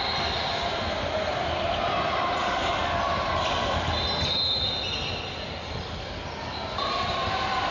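Basketball game play: a ball bouncing on the court amid a steady din of voices.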